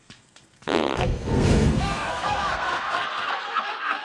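A long, loud fart about a second in, its pitch sagging as it goes, followed by a group of people breaking into laughter.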